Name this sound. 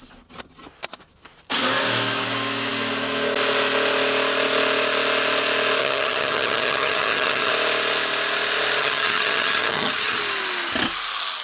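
jigsaw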